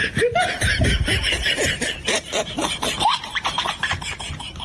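People laughing hard, with short yelping rises in pitch over a dense clatter of noise.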